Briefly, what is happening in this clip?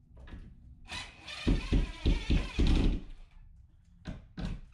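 A cordless drill/driver screwing down the toggle clamps of an in-ceiling speaker so they grip the sheetrock. It makes runs of sharp, rapid clicks.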